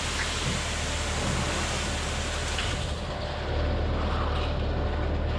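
Diesel engine of a concrete mixer truck running steadily with a low drone, under a broad rushing hiss. The hiss drops away about two and a half seconds in, and the engine drone gets louder about a second later.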